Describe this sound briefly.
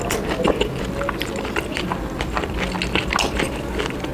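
A person chewing and biting food close to the microphone: wet mouth clicks and small crunches at an irregular pace.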